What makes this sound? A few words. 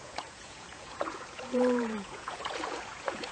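water splashing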